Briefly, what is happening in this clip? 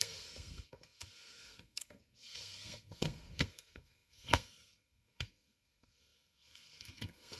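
Handling noise around a brass alto saxophone: sharp clicks and clacks of its keys and body being touched and moved, with a few dull knocks.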